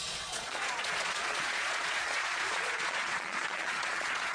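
Large audience applauding, breaking out suddenly and holding steady as a dense clatter of many hands clapping.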